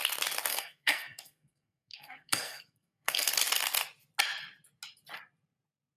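Tarot cards being shuffled by hand in about six short, rustling bursts with brief pauses between them.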